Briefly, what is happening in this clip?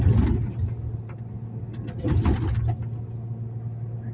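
Inside a lorry cab at motorway speed: steady diesel engine drone and road noise.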